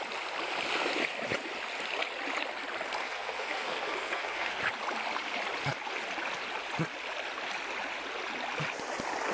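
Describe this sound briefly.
Running river water rushing steadily, with a Labrador paddling and splashing in it close by.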